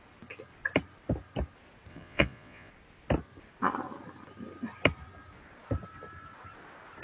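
Irregular sharp clicks of a computer mouse, about a dozen, spaced unevenly, at a low level.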